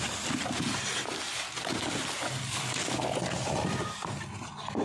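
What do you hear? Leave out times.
Plastic packaging, bubble wrap and clear plastic film, crinkling and rustling as it is pulled off products by hand, with irregular crackles and small knocks of cardboard and boxes being handled.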